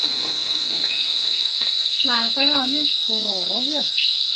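Steady high-pitched chorus of crickets trilling in the night. Two faint short stretches of voices come about halfway through.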